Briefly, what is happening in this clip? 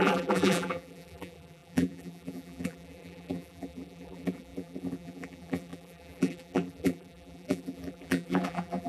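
Irregular light clicks and knocks of small screws, a screwdriver and the plastic axle housing of an RC rock crawler being handled and screwed together.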